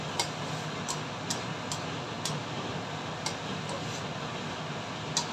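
Diced bacon frying in oil in a nonstick wok: a steady sizzle with sharp ticks and pops scattered irregularly through it, one louder about five seconds in, as the pieces are stirred with a plastic spatula.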